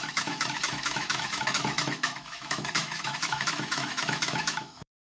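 Wire whisk beating a thick yogurt, egg yolk and flour mixture in a plastic bowl: fast, even clicking and rattling of the wires against the bowl, several strokes a second. It cuts off suddenly about four and a half seconds in.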